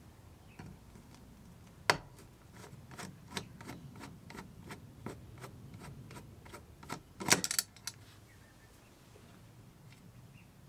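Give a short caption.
Screwdriver turning a screw out of the metal base plate of a GEC telephone extension bell: a few sharp clicks.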